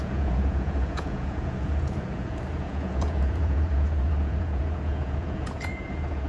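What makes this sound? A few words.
slime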